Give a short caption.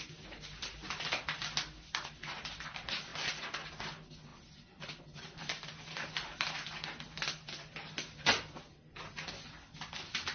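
Sheets of stiff wrapping paper rustling and crinkling as they are pleated and gathered by hand, in irregular crackles.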